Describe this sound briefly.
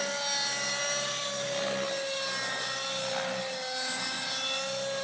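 Nitro-engined Align T-Rex RC helicopter in flight: a steady high engine whine with the rotor, its pitch wavering slightly throughout.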